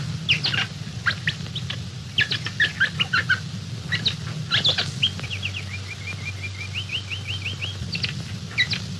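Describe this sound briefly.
Jungle bird calls: many short chirps and trills.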